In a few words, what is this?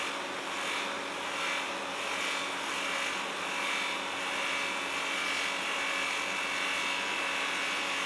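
wood lathe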